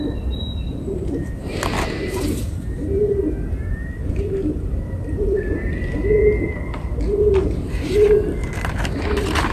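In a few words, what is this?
pigeon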